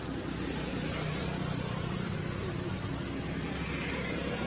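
Steady low outdoor rumble and hiss, with a single short click about three seconds in.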